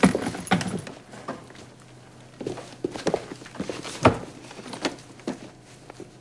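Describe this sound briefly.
Footsteps and light knocks and shuffles of people moving in and out of an elevator car, uneven.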